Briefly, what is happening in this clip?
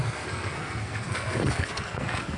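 Wind buffeting the microphone in gusts, over the rush of choppy lake water, with a faint low hum underneath.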